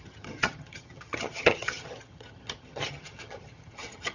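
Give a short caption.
Paper and card being handled: scattered rustles and light taps as a stack of stiff paper inserts and a small photo booklet are picked up and the booklet's pages are bent and leafed through.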